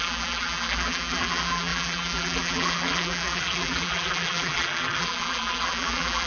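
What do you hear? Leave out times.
DeWalt cordless impact wrench with a 3/8-inch anvil hammering steadily and without a break as it backs a long threaded bolt out of a wooden stump.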